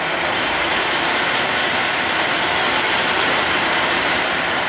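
Schaublin SV-51 milling machine taking a cut with an end mill, milling one flat of a hexagon on a small turned workpiece held in a dividing head: a steady hissing, scraping cutting noise that builds up as the cut starts and eases off near the end.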